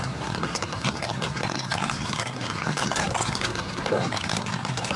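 Light rain falling, scattered drops ticking irregularly, over a faint steady hum. The sound cuts off suddenly near the end.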